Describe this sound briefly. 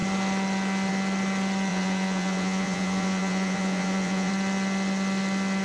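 The Opale Hybrid 3.0 paramotor's motor and propeller running with a steady droning hum.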